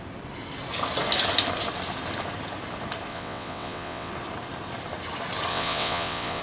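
Hot oil sizzling and crackling as batter-coated chicken pieces go into the pan for deep-frying. The hiss starts about half a second in and swells again near the end as more oil bubbles up.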